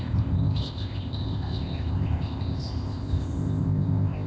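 Outdoor background: faint small birds chirping over a steady low rumble of ambient noise.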